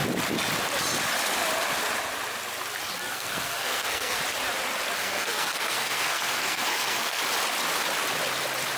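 Small waves washing onto a beach, the hiss of surf swelling about half a second in and again past the middle.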